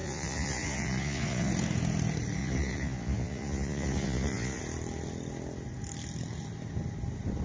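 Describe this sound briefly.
Steady engine and rolling noise of passing vehicles.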